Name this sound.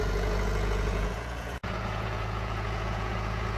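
diesel engine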